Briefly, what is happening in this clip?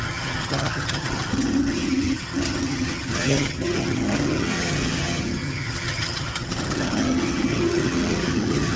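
Dirt bike engine at race pace, revving up and dropping back in repeated surges as the throttle is worked through the trail, with a few sharper climbs in pitch. A steady low rumble of wind lies on the on-board camera's microphone.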